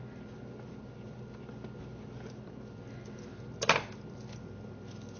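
A metal kitchen knife set down on a wooden cutting board: one sharp clack about four seconds in, over a faint steady hum.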